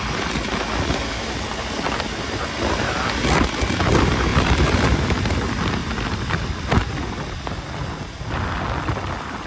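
Heavy wind rush buffeting the microphone of a motorcycle ridden fast, with the engine running underneath.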